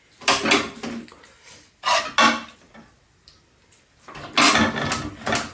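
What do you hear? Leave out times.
Spoons and chopsticks scraping and clinking against a frying pan and ceramic bowls as food is scooped out and stirred. The clatter comes in irregular clusters with short quiet gaps between them.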